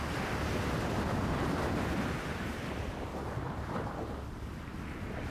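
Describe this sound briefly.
Surf on a shore.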